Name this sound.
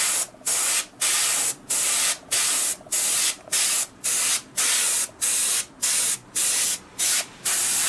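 airbrush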